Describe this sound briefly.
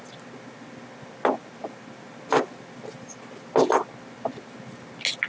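About ten sharp, irregular clicks and taps from handling a Reo vape mod while a tight-fitting 18650 battery is worked into it and the mod's parts are fitted back together.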